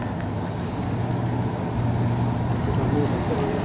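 Outdoor background noise with a low steady hum that swells and fades, and faint talk from people nearby, a few words audible about three seconds in.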